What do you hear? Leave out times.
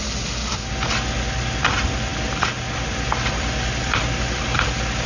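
Kitchen cooking sounds.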